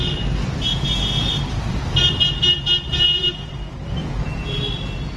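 Vehicle horn honking in traffic: a short honk, a longer one about a second in, then a quick run of short honks, over the low rumble of passing vehicles.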